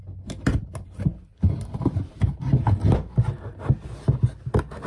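Bamboo pieces of a slotted storage tray knocking and clicking against each other as a loose divider is worked back into its slots, in an irregular string of sharp taps.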